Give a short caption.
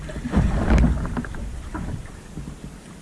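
Irregular loud splashing of water at the kayak's side as a hooked yellowfin tuna thrashes at the surface, with wind buffeting the microphone.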